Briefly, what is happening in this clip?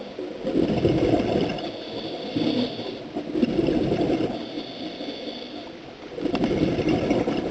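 Scuba regulator breathing underwater.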